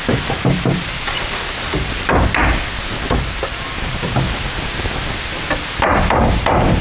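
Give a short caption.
Hammer striking wood, in irregular runs of several quick blows with pauses between. A steady high-pitched buzz runs underneath.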